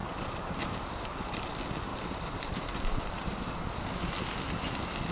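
Wood campfire crackling with scattered sharp pops beneath a steak grilling on a wire grill basket, over a low rumble, with a louder dull thump about two and a half seconds in.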